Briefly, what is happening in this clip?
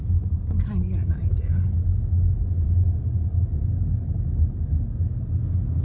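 A car driving, heard from inside the cabin: a steady low rumble of road and engine noise.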